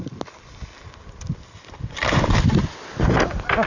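A person's voice calling out briefly, starting about halfway through, after a fairly quiet first half with faint outdoor hiss.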